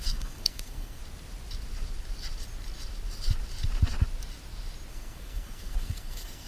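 Gloved hands handling a heavy soil-caked object, soil scraping and crumbling with light scratchy rustles. A few dull thumps come about three and a half to four and a half seconds in.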